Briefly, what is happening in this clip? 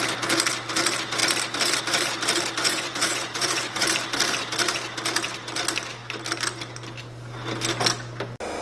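Shoe-repair outsole stitching machine running.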